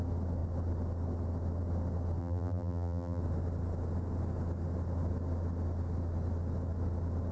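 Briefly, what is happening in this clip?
Tour helicopter in flight, heard from inside the cabin: a loud, steady, low drone of rotor and engine with a thin, steady high whine above it.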